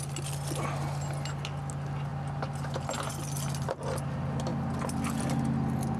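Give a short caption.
A big ring of keys jangling and clinking as keys are tried one after another in an excavator's ignition switch.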